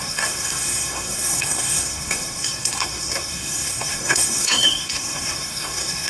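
Light, scattered metal clicks and taps from the shoes, springs and spreader bar of a Ford Bronco II rear drum brake as they are pushed into place by hand. The sharpest clicks come about four and a half seconds in.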